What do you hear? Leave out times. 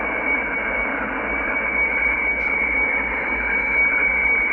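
Yaesu FTdx10 shortwave transceiver receiving the German DWD weatherfax transmission near 15,986 kHz: a steady high tone over band hiss.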